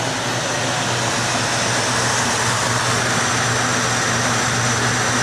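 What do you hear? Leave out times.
Fan blowing air steadily through a foil dryer duct: a constant rush of air over a low steady hum.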